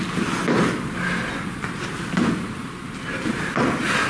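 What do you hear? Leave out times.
A man breathing hard through bodyweight exercise.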